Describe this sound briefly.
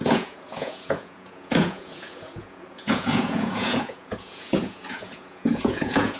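A cardboard box and its packing being handled and opened.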